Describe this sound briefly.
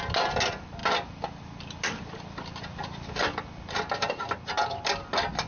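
Irregular clicks and knocks of a plastic engine cover on a lawnmower engine being pressed and worked into place by hand, with its breather hose.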